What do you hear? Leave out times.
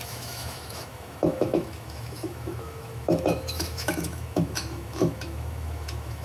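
Motorcycle cylinder head being lifted and handled over its studs: a series of short metal clinks and knocks.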